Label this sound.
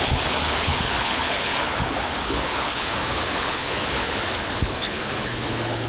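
street traffic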